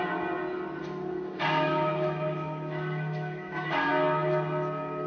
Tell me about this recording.
The bells of the Shrine of Loreto, tourists who ask you take a picture, a little girl playing near the fountain. les cloches du sanctuaire de Loreto, des touristes qui demandent qu'on les prennent en photos, une petite fille qui joue près de la fontaine